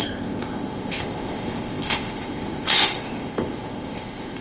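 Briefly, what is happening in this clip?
Light clinks and taps of wooden popsicle sticks being set across the rims of drinking glasses, about six in all.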